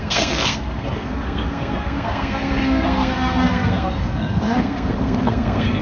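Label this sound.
paddock ambience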